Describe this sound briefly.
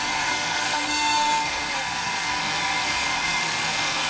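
CNC milling machine with a high-speed spindle and a small HSS end mill, milling aluminium under coolant spray. A steady whine of spindle and cutting runs throughout, with a lower hum that comes and goes.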